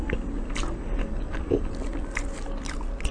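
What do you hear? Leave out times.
Close-miked mouth sounds of a person biting and chewing soft chocolate mochi: a dense run of quick, sharp wet clicks throughout.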